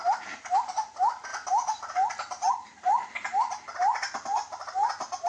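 White-breasted waterhen calling: a steady series of short rising notes, about two a second, with quick light clicks underneath.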